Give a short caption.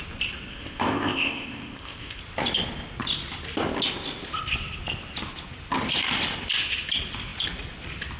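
Tennis rally: a ball struck back and forth by rackets.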